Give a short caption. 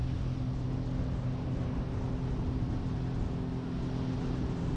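Jet ski engine running at a steady cruising speed while towing, with wind buffeting the microphone and the rush of the wake.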